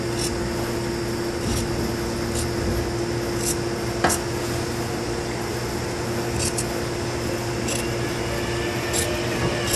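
Large tailor's shears cutting through coat fabric along a pinned line: a series of irregular snips, the sharpest about four seconds in, over a steady low hum.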